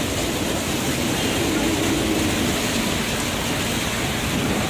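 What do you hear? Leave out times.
Heavy rain falling steadily on a city street, an even hiss, with traffic passing on the wet road.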